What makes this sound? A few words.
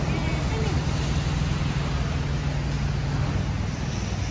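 food truck motor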